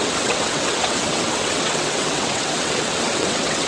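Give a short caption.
A stream flowing steadily, an even, unbroken rush of water, with a few faint ticks over it.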